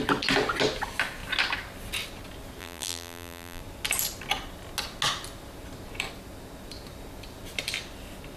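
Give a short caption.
Scattered light clicks and clatter of plastic LEGO pieces being handled and snapped together on a tabletop.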